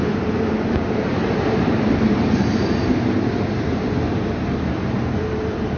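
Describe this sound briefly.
Electric train passing close by.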